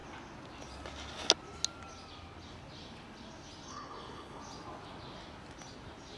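Small birds chirping repeatedly in the background, with two sharp clicks close together about one and a half seconds in.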